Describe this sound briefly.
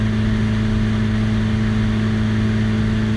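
Biplane's piston engine and propeller droning at a steady, unchanging pitch in level cruise, with slipstream wind rushing over the wing-mounted microphone.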